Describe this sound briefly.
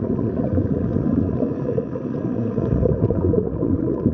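Underwater ambience picked up by a camera in a waterproof housing: a steady, muffled rumble with gurgling water, and a faint steady hum running through it.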